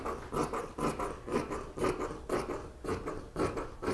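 Fabric scissors cutting through cloth in a steady series of snips, about two cuts a second.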